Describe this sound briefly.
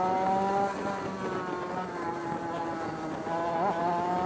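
Historic 100cc two-stroke kart engine at racing speed, recorded onboard.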